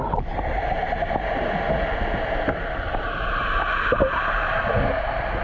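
Pool water heard through a submerged camera: a steady, muffled gurgling hiss of water and bubbles, with a few faint knocks.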